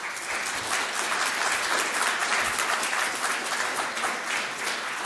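Audience applauding, a dense patter of many hands clapping that begins at once and dies down near the end.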